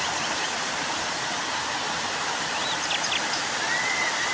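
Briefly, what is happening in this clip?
Muddy floodwater from heavy rain rushing down a hillside channel: a steady rushing noise, with a few faint high chirps now and then.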